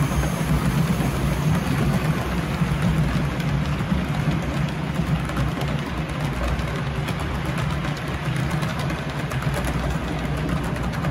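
HO scale model freight train rolling past: a steady hum and rumble from the locomotive and wheels on the track, with fine clicking throughout.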